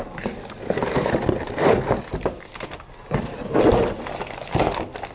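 Cardboard packaging being handled: box flaps opened and a cardboard insert pulled out, with rustling of plastic bags and scraping, in irregular bursts with a few light knocks.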